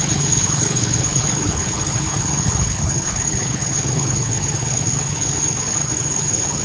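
A steady low hum like an idling engine, under a constant thin high-pitched whine.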